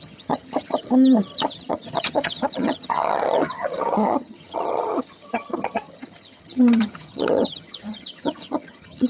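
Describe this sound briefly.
A hen clucking low now and then while newly hatched chicks peep in quick, high chirps throughout; the eggs are hatching.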